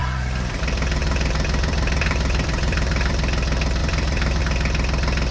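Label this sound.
tractor engine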